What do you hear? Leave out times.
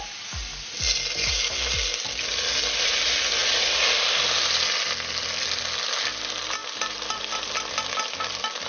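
Hot desi ghee with golden-fried garlic (a tarka) poured into cooked sarson ka saag, sizzling.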